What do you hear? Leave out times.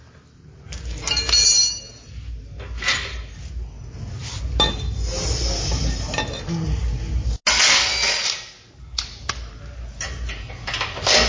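Hand tools and steel suspension parts clinking and clattering as a rear suspension link is unbolted and handled.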